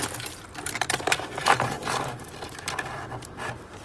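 A hand rummaging through a cardboard box of loose costume jewelry: beads, chains and metal pieces clicking and rattling against each other in irregular clatters, loudest at the start and again a little under two seconds in.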